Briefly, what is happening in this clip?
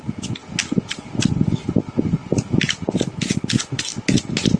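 A deck of tarot cards being shuffled by hand: a rapid, uneven run of card clicks and slaps.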